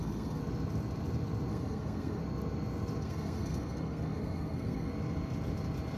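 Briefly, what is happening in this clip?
Pakistan Railways diesel-electric locomotives running.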